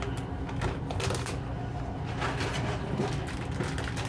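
Kitchen handling noises: a plastic snack package rustling, with a scatter of light clicks and taps as small items are picked up and set down on the counter.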